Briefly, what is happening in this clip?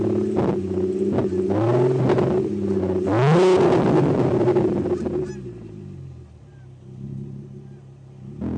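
VW 24-valve VR6 engine running through a Magnaflow exhaust.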